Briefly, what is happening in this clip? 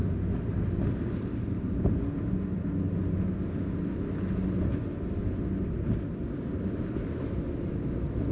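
Motorboat engines droning steadily as boats run past at speed through the inlet, with wind noise on the microphone.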